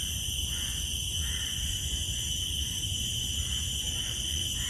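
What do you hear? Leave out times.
Steady chorus of insects: a high continuous drone at several pitches.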